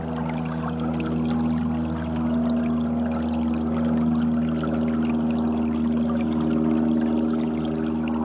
Colchester, Colchester, Essex, UK - Babbling Brook
made in friday woods on Saturday 27th of February 2015. Cold day, little bit of wind around 3.45pm
27 February 2015, 15:45